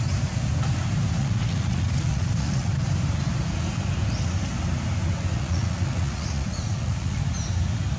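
Steady low outdoor rumble with a hiss over it, and a few short high chirps in the second half.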